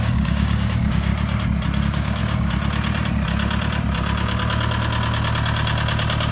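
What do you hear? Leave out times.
Toyota Hilux 2.5 G's four-cylinder turbodiesel idling steadily.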